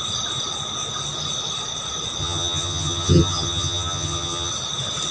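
Night insect chorus, crickets trilling steadily in several high pitches. A brief low voice sound cuts in once, about three seconds in.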